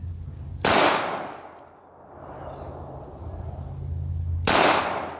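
Two pistol shots from a Remington 1911, almost four seconds apart, each a sharp crack followed by an echo that dies away over about a second.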